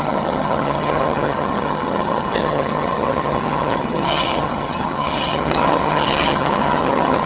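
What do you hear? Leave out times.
Steady hiss of the hot air engine's burner as the engine warms up, before it has been started.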